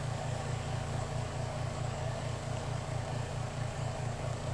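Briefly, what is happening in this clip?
Spin-dryer motor of a portable twin-tub washing machine humming with a fast, even pulse.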